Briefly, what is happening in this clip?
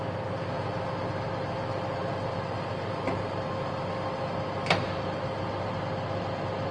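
Harrison M350 centre lathe running, its motor and geared headstock giving a steady hum with a constant whine.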